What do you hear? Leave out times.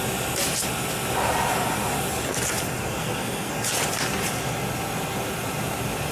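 Viasys Avea ventilator delivering breaths.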